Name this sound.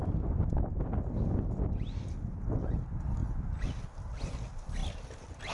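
wind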